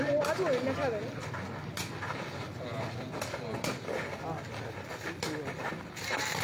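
Sharp knocks of a sepak takraw ball being kicked, about half a dozen at uneven intervals as in a rally, with people talking in the background.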